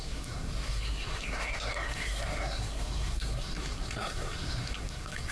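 Ducks quacking in the background in short, irregular calls, with a few sharp clicks over them.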